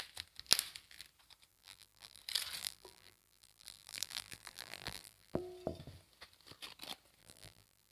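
Plastic food packaging being handled and torn open: irregular crinkling, rustling and crackling, as a package of ground pork is unwrapped.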